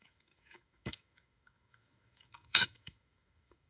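Hatchet chopping into wood to square off a mallet handle: two sharp chops about a second and a half apart, the second louder, with a few lighter knocks and ticks around them.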